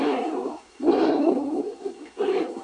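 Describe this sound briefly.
A woman breathing deeply and audibly close to the microphone: three long, airy breaths with short pauses between them.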